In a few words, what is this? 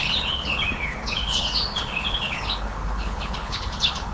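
bird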